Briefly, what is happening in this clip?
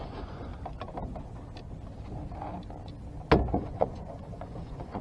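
Steady low rumble aboard a small bowfishing boat.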